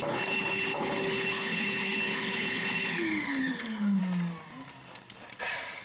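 Vacuum cleaner motor running steadily, then switched off about two and a half seconds in, its pitch gliding down as it spins to a stop. A knock just after the start and a brief clatter near the end.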